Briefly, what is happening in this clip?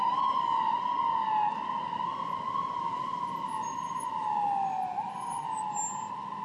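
Emergency vehicle sirens in city traffic. A fire truck's siren slowly falls in pitch as the truck pulls away.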